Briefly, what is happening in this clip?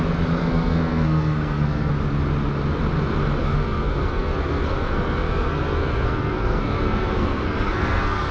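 Motorcycle engine running under steady riding, with a rushing wind and road noise over it.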